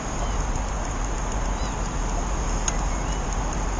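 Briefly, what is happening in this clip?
Steady outdoor hiss with scattered light clicks and a few brief bird chirps.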